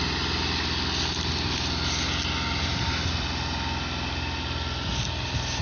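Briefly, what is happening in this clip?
Diesel tractor engines running steadily under load as two tractors hitched in tandem pull a loaded sugarcane trolley, a low engine drone that grows gradually fainter.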